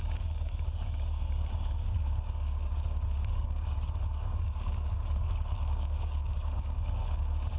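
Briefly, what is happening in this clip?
Cruiser motorcycle running steadily at road speed, with a deep, even rumble of engine and wind on the microphone.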